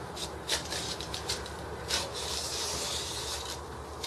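Handling noise from the old sling seat being pulled off a sling chair frame: fabric rustling and scraping, with scattered small clicks and a longer rustling scrape in the middle.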